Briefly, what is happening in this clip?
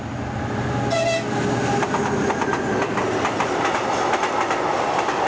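A MÁV class 628 (M62) diesel locomotive hauling a freight train, its engine rumble growing louder as it approaches.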